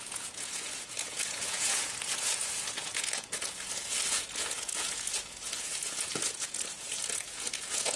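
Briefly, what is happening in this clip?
Crinkling plastic as a folded poncho is crammed back into its small packet: a dense, continuous run of rustles and crackles.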